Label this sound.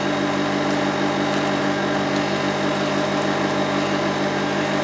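hum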